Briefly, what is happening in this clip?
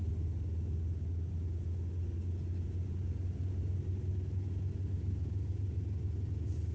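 Diesel train engine running steadily under load, heard from inside the driver's cab as a loud low drone.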